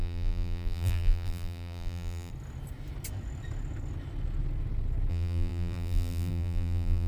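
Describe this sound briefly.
Car cabin noise while driving: a steady low rumble of engine and tyres, heard from inside the car.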